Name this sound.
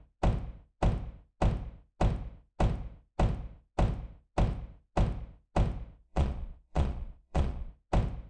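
car door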